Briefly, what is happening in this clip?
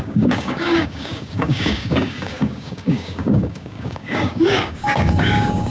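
A man and a woman kissing passionately, breathing hard with short moans, while their bodies bump and thump against the elevator's door frame and wall.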